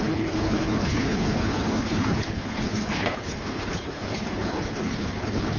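Steady print-shop machinery running, with a few short clicks and knocks, about half a second in and again around the middle, as a printing plate is clamped by hand onto the plate cylinder of an offset press.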